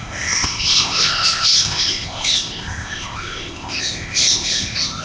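Birds calling: clusters of short, quickly repeated downward calls, loudest about one to two seconds in and again about four seconds in.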